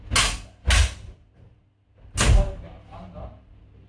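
Three sharp impacts of practice swords, a spadroon against a dussack, in a sparring exchange: two in quick succession about half a second apart, then a third about a second and a half later.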